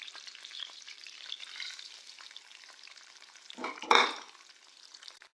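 Whole spices (cumin seeds, cloves, cinnamon, cardamom) crackling and sizzling in hot oil in a karahi. About three and a half seconds in comes a short, louder burst of sizzle as sliced onions go into the oil, and the sound cuts off to silence near the end.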